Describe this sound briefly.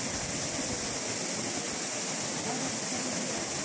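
Waterfall pouring into a rock pool: a steady rush of falling water with a strong high hiss that does not let up.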